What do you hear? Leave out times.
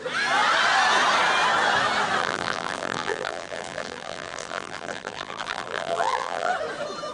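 Audience laughter, likely a laugh track, rising and falling in waves.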